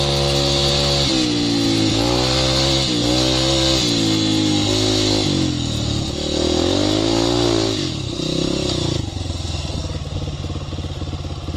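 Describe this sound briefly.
Dirt bike engine under way on a sandy trail, its pitch climbing and dropping over and over with throttle changes and gear shifts.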